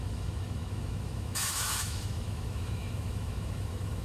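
Diesel locomotive engine running with a steady low rumble as the train moves off. About one and a half seconds in comes a sudden half-second hiss of compressed air being vented.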